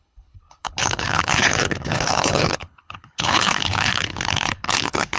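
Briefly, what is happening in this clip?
A nail being dragged across the roof surface to scratch a circular cut line, in long scraping strokes.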